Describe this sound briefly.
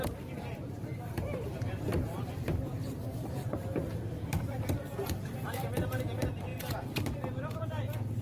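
A heavy machete-style cleaver chopping through tuna flesh and bone on a wooden chopping block: a string of sharp, irregular chops. Background chatter and a low steady hum run underneath.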